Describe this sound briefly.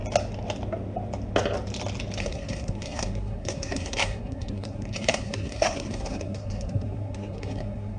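A chrome double-acting spring hinge being unwrapped and handled.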